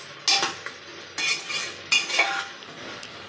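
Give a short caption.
A metal spoon stirring chopped vegetables in a pressure cooker.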